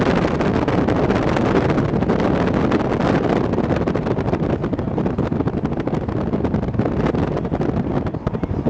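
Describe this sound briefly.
Steady road and wind noise from a moving car, with wind buffeting the microphone.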